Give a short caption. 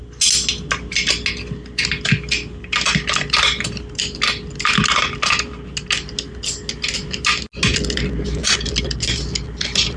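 Hand tools working on engine-cover bolts: irregular sharp metallic clicks and clinks.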